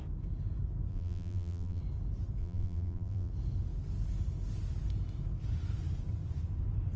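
Low, steady rumble of a moving car heard from inside the cabin: engine and road noise.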